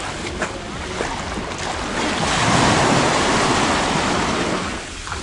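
Small sea waves washing onto a pebble shore; one wave swells in about a third of the way through and draws back near the end.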